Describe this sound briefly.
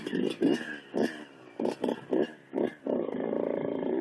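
Kawasaki KX125 two-stroke dirt bike engine revving unevenly in short throttle bursts as it pulls away.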